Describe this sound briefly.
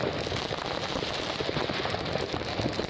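Dense New Year's Eve fireworks: many rockets and firecrackers going off at once in a continuous crackling barrage.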